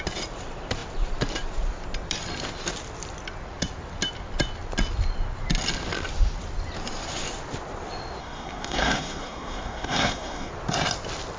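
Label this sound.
knocks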